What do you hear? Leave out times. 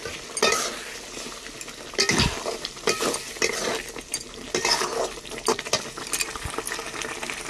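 Metal spatula scraping and knocking against a metal cooking pot while stirring a ground spice paste frying in oil, with a steady sizzle underneath.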